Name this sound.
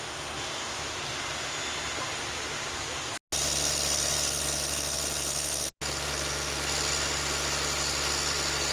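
fire truck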